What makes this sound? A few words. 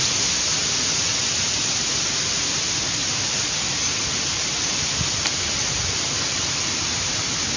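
hiss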